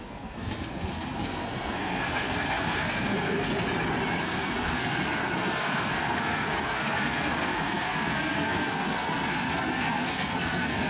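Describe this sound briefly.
Passenger train passing close by, its coaches rumbling over the rails.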